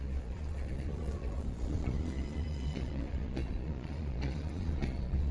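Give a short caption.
Freight cars, a tank car and boxcars, rolling past on the track.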